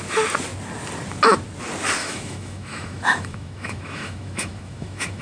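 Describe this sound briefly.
Short, soft wordless voice sounds and breaths from a person close to the microphone.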